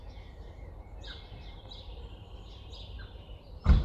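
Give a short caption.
Birds chirping faintly and continuously, with repeated high chirps and short held notes.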